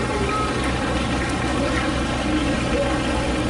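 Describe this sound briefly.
Steady rush of flowing water, with faint voices of people in the background.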